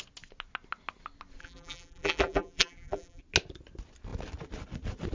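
Fingers tapping and scratching on surfaces right at a microphone: a fast, irregular run of sharp taps, the loudest around the middle, turning to denser scratchy rustling in the last second or so.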